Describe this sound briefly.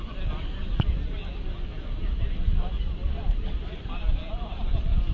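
Wind buffeting the camera microphone in a steady low rumble, under indistinct chatter of people standing close by.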